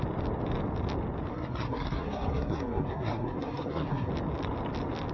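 Wind rushing over a handlebar-mounted camera's microphone on a moving bicycle, steady throughout, with frequent small rattling clicks scattered through it.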